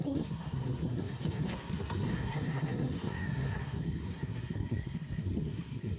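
Wind rumbling on the microphone of a moving rider, with a vehicle engine running underneath.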